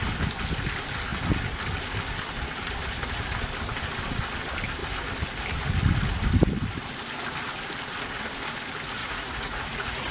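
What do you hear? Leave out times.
DeWalt cordless driver running in short bursts, driving screws into the wooden grow-bed frame, its motor speeding up and slowing.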